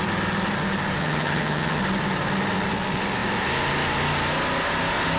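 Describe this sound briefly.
Modified pulling tractor's engine running hard under the load of the sled.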